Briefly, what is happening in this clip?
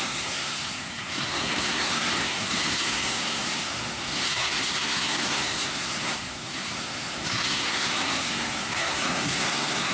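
Choppy sea water washing and wind buffeting the microphone.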